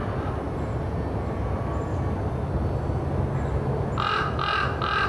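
A crow cawing: a run of caws in quick succession, about two a second, starting past the middle, over a steady low background rumble.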